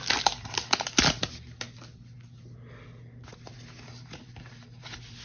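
Foil Pokémon booster-pack wrapper crinkling and tearing open, loud for about the first second and a half, then only faint rustles and light ticks as the cards are handled.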